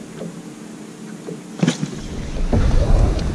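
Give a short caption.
Handling knocks and rumble in a small metal boat as an angler strikes and plays a hooked zander on a spinning rod.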